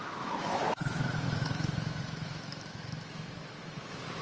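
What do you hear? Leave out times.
Two road vehicles passing by one after the other.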